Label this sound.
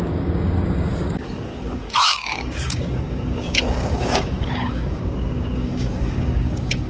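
parrot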